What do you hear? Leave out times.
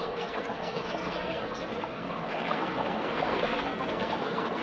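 Steady rush of river water pouring over a small weir, starting abruptly and growing slightly louder.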